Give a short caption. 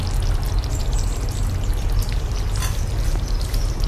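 Chicken curry simmering in a steel kadhai, with soft bubbling and small pops over a steady low hum.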